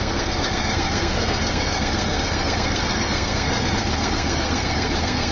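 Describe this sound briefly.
Toro Wheel Horse 267HE ride-on mower's V-twin four-stroke engine running steadily through a new exhaust system.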